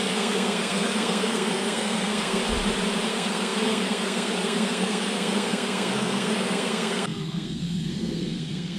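Swarm of honeybees clustered on a branch, thousands of bees buzzing together in a steady, dense hum. About seven seconds in the higher part of the buzz cuts off suddenly, leaving a lower, quieter hum.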